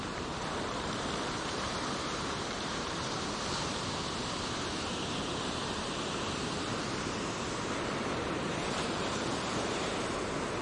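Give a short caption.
Ocean surf breaking and washing over a stony beach: a steady rushing noise.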